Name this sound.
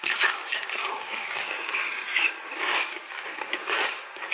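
ice chewing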